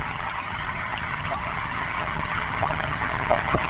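Small mountain brook near its source, trickling and gurgling steadily over stones.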